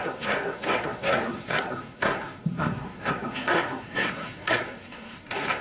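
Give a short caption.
Fabric shears cutting through fabric laid on a table.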